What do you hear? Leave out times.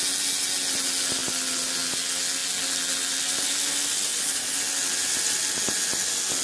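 Handheld electric power tool grinding and sanding a wooden sword-handle scale clamped in a vise: a steady motor whine over a grating hiss.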